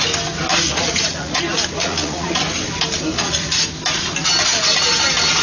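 Metal spatulas scraping and clacking on a hot steel teppanyaki griddle as rice fries over a steady sizzle; the clacks come faster and louder in the last second or so.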